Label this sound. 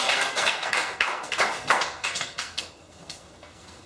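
applause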